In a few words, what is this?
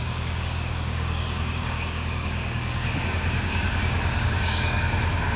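vehicle engine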